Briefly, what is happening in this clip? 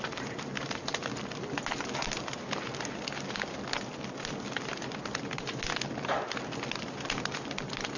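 Log fire burning on a bed of embers: irregular crackles and sharp pops over a steady soft rush of flame.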